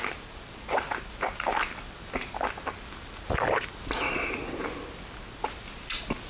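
Soft wet mouth sounds of someone tasting whisky: lip and tongue smacks and clicks as the spirit is moved around the mouth, with a breathy rush of air about three and a half seconds in.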